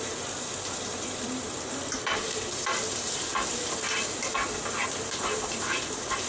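Chopped garlic, ginger and green chilies sizzling in hot oil and butter in a non-stick pan. From about one and a half seconds in, a spatula stirs them, with sharp scrapes and taps against the pan.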